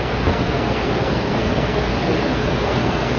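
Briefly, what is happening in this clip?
Shallow rocky creek rushing steadily over stones, with a faint steady hum underneath.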